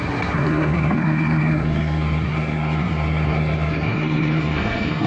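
A steady, unchanging engine or machine hum made of several constant tones, with a few faint knocks over it.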